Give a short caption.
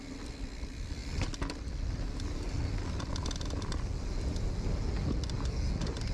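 A Giant Reign mountain bike running fast down a rough dirt trail: tyres rolling, and the frame and chain rattling and clattering over bumps, under a constant low wind rumble on the microphone.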